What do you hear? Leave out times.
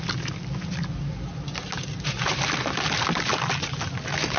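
Chunks of red dirt crumbled by hand over water: crumbs and wet clumps pour, splash and trickle into the water with sloshing and a crackly crunch.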